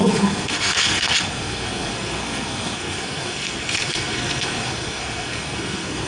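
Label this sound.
clicks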